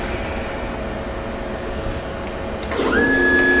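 CNC mill driven by an Acorn stepper controller, paused: a steady mechanical hum and hiss. About three seconds in, a steady high whine sets in from the stepper motors as the program resumes and the axes move again.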